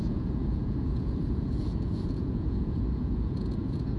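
Airliner cabin noise heard from inside the cabin during descent: the engines and rushing air make a steady, deep rumble.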